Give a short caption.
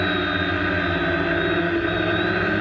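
Multirotor drone's electric motors and propellers running steadily, a loud even buzz heard from the onboard camera in flight.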